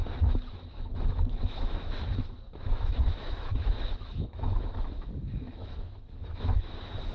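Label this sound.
skiing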